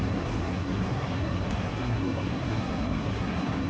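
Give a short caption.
Rubber extrusion and microwave vulcanization line running: a steady machinery hum with a thin, constant high whine over it.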